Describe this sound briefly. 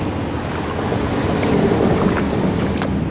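Highway traffic on the Interstate 80/90 toll road bridge overhead: a steady rumble and hum that swells and fades as vehicles pass, with scattered splashes and drips from kayak paddle strokes.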